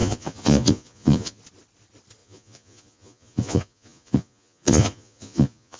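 Irregular thuds and knocks from a car's footwell as a sneakered foot pumps the pedals: a quick cluster at the start, a pause, then four more single thumps. No engine is running or cranking.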